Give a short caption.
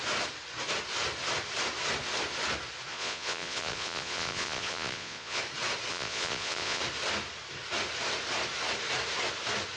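A pair of water-soaked leafy banya brooms (veniki) swishing through the hot air and patting onto a person's body during steaming.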